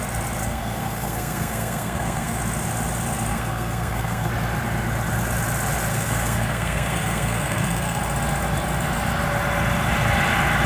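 DR1A diesel multiple unit pulling away from a station under power, its diesel engine giving a steady low drone that grows gradually louder as the train approaches.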